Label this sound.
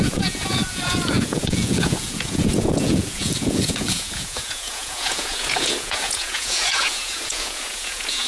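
voices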